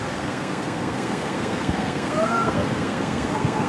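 Steady wind noise, with a few faint distant calls a little past halfway and again near the end.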